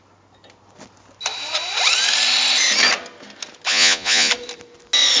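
DeWalt 20V cordless drill boring a pilot hole through steel. About one and a half seconds in it spins up with a rising whine and runs for a second and a half, then it runs in two shorter bursts.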